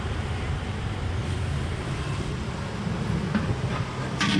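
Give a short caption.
Street traffic: engines of passing cars and motor scooters making a steady low rumble.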